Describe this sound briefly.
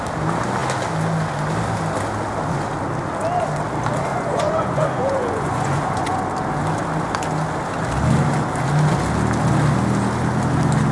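Nissan Xterra engines working at low speed as the trucks crawl up a rocky, muddy off-road trail, the engine note stepping up and down with the throttle.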